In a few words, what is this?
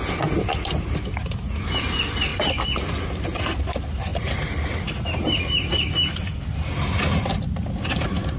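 air cleaner housing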